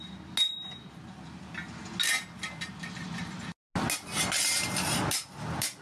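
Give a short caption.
Hammer blows on a flat steel blade made from a chainsaw bar, lying on an anvil.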